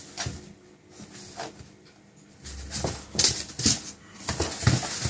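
A 9-week-old Staffordshire bull terrier puppy's paws and claws scrabbling on an absorbent puppy pad as it spins after its tail, making short scratchy rustles and light knocks. They come sparsely at first and grow busier about three seconds in.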